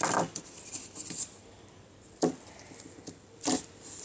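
Plastic Lego toys, a toy horse and a minifigure, knocking against a Lego baseplate as they are moved by hand: three short knocks, the first shortly after the start.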